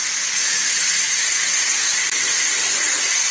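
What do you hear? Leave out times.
A chainsaw-type masonry saw cutting into a brick wall, its motor note wavering up and down as it works under load.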